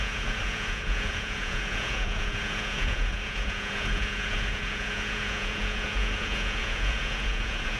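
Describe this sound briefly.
Sport motorcycle riding at a steady cruising speed: the engine runs at an even pitch under a constant rush of wind noise on the microphone.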